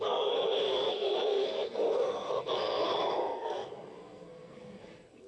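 Battery-powered toy train running on plastic track close to the microphone: its motor whirs and its wheels run noisily over the track. It is loud for about four seconds, then fades as the train moves away.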